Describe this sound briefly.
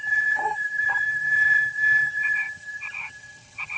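A drinking glass sings a steady high tone as a wet finger is rubbed round its rim.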